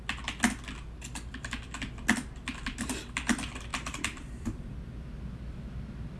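Typing on a computer keyboard: a quick, irregular run of key clicks that lasts about four seconds and then stops.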